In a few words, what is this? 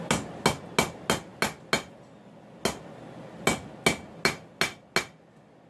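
hammer on anvil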